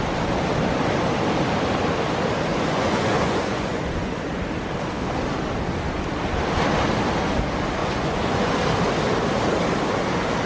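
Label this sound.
ocean waves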